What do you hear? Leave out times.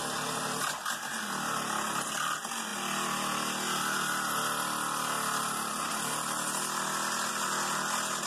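Small engine running steadily under load, the power unit driving a hydraulic rescue cutter or spreader on a wrecked car's body.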